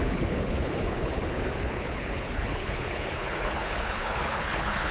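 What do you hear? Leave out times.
Jet engines of a Boeing 777-200 running at low thrust as the airliner turns and moves away along the runway.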